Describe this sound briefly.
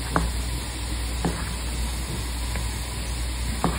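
A kitchen knife cutting through stacked fish cake sheets and knocking on a wooden cutting board.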